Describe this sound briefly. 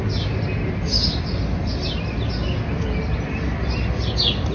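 Wild birds chirping outdoors: many short, quick chirps that fall in pitch, repeated throughout over a steady low background rumble.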